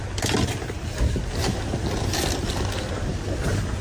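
Soft rustling of a new cotton quilt being handled, shaken out and pulled over, with a sharp click about half a second in.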